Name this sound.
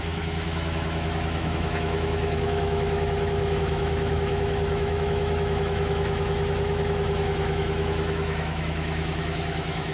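car engine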